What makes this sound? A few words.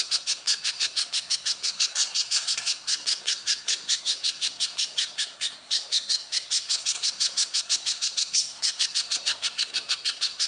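spiderhunter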